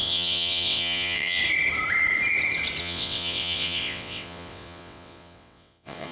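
Birdsong: clear whistled notes that jump between pitches, then a rapid trill, fading away near the end. A low steady hum cuts in just before the end.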